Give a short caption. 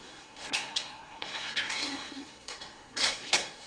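Handling noise as a whole turkey is set into a turkey fryer's metal basket.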